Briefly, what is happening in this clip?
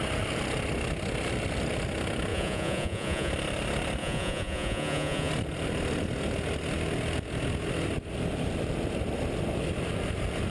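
Sodi rental kart's four-stroke engine running under racing load, heard close up from an onboard camera, its pitch rising and falling through the corners, over steady wind and track noise.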